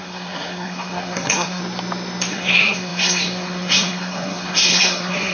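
Congo African grey parrot making a series of irregular sharp clicks with a few short soft chirps, over a steady low hum.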